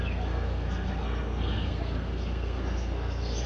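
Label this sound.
bird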